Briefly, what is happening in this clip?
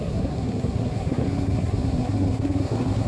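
ATV engine running steadily at low, even speed while riding a rocky dirt trail.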